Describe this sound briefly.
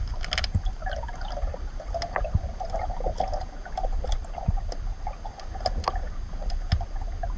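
Underwater sound picked up by a GoPro-type action camera in its waterproof housing.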